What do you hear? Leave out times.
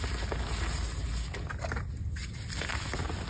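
Hands crushing and crumbling soft, delicate pieces of baked Bon Ami and cornstarch chalk into loose powder, with many small crackles and soft crunches and a few short pauses.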